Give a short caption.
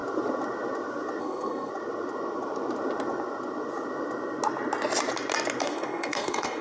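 Steady road and engine noise inside a moving car's cabin.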